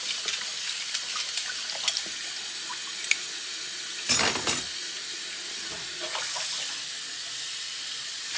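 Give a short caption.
Kitchen faucet running into a stainless steel sink while dishes are rinsed by hand under the stream, with scattered clinks and knocks of dishes and utensils against each other and the sink, a few of them sharper and louder.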